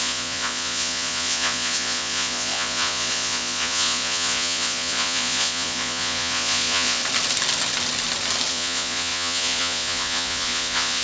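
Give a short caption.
Potato-starch-coated tofu pieces sizzling steadily as they pan-fry in a frying pan, with a few sharp taps of wooden chopsticks against the pan as the pieces are turned.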